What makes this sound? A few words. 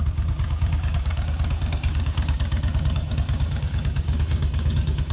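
motorcycle exhaust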